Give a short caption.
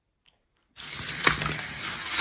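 Small toy cars clattering along plastic Hot Wheels track, with rattling and many sharp clicks and clinks.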